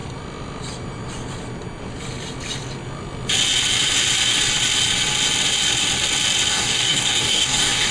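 Servo motors of a Lynxmotion AL5D robotic arm working faintly as the arm moves back home, then about three and a half seconds in the VEX motor of a simulated grinder switches on and runs steadily, spinning its wheel.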